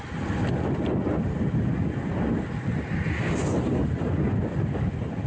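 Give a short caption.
Wind rushing over the microphone of a moving motorcycle, with the bike's running and its tyres on the wet road beneath.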